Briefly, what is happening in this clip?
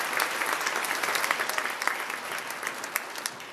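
Audience applauding, many hands clapping.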